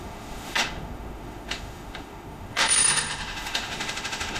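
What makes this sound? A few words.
ring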